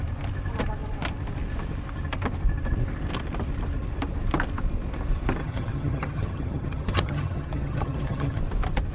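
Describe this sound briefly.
A boat's motor running steadily with a low rumble, with scattered short knocks over it.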